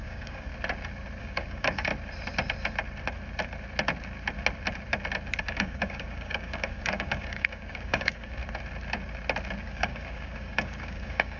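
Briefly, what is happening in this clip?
Land Rover Discovery 300Tdi's 2.5-litre four-cylinder turbodiesel running with a steady low rumble, under a constant scatter of sharp clicks from raindrops hitting the camera housing.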